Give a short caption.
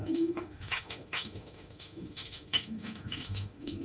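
Cumin seeds sizzling in hot cooking oil in a kadhai, a steady high hiss with many small irregular crackles and pops.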